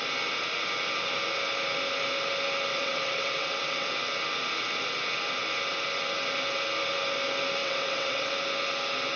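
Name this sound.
drill press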